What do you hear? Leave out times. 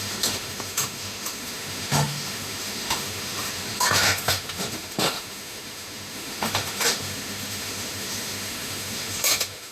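Shrimp and green chilies frying in a pan on a gas stove, a steady sizzle, with scattered sharp clicks and knocks of the wooden spatula and the glass lid against the pan.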